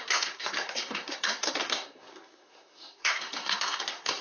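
Rapid, irregular clicking and tapping of a dog's claws scrabbling on a hard floor as it runs flat out, in two flurries with a quieter gap a little past the middle.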